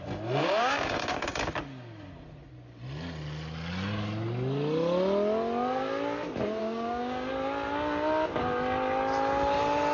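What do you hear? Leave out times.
Lamborghini Huracan LP610-4's V10 through a Fi Exhaust valvetronic cat-back, revved again and again in quick blips with sharp cracks and pops as the revs drop.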